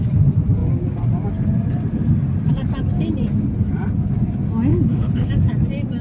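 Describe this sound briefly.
Steady low rumble of engine and road noise inside a moving vehicle's cabin while it drives along a paved road, with faint voices in the background.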